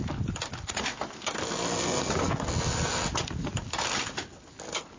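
A becalmed sailing yacht's slack sails flapping and its rigging and fittings clacking and rattling irregularly, the sign of a boat with no wind to fill its sails. It dies down near the end.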